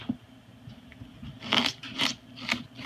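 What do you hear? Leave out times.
Moluccan cockatoo shredding sugarcane stalk with its beak: irregular crunches, snaps and tearing of the fibres, sometimes several in quick succession.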